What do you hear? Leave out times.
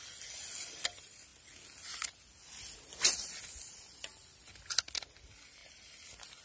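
Fishing rod and reel being worked during a lure retrieve.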